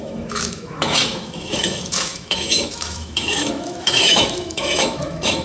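Metal spatula scraping and knocking across an iron tawa in irregular strokes, gathering dry-roasted whole spices off the pan.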